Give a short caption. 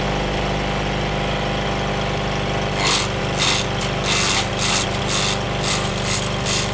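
Petrol walk-behind mulching mower's engine running steadily while a small tree is fed into its chipper chute, with sharp cracks now and then.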